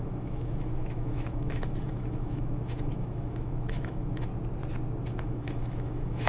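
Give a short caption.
A tarot deck shuffled by hand.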